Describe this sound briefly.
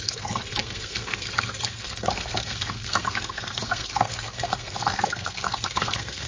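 Water running and splashing inside a washing machine drum, heard from inside the drum. A steady low hum runs under it.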